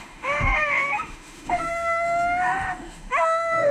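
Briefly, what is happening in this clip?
Rabbit hounds baying in a run of long drawn-out calls, about five of them.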